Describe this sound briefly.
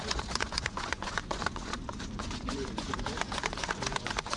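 Wind buffeting the microphone, with water lapping at the shore rocks.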